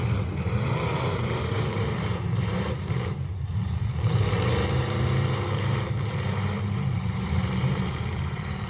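Several demolition derby cars' engines running loud and revving together, the pitch rising and falling as the drivers push and ram in the dirt arena.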